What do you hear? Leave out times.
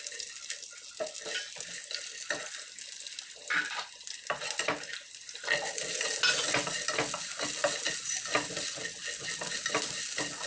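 Whole coriander and cumin seeds with garlic being stirred and scraped around a nonstick frying pan with a spatula, rattling and clicking.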